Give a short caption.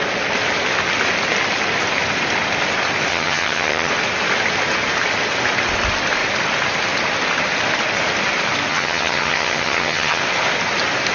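Heavy rain falling steadily, an even hiss of downpour with fine scattered ticks of individual drops.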